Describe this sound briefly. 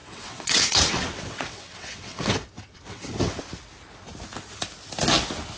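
Blue leather skirt being ripped apart by hand: several separate bursts of tearing.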